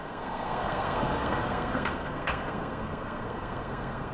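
City street traffic noise, swelling as a vehicle passes a second or so in. Two sharp clicks about half a second apart near the middle are the loudest sounds.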